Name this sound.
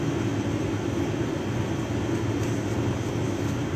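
paintbrush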